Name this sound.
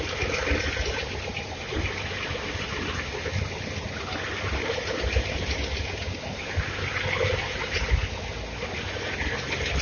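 balloon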